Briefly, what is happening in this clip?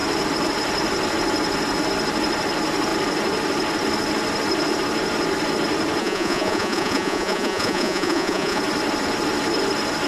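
Brown & Sharpe No. 2 Plain horizontal milling machine running steadily, its arbor-mounted cutter milling a hard cast crank handle held in a vise. An even, unchanging cutting noise with a constant thin high whine.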